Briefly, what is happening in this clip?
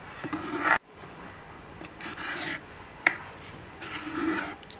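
A ladle stirring a thin coconut-milk curry in a clay pot: repeated soft swishes of liquid and the ladle scraping the pot, with a few sharp clicks.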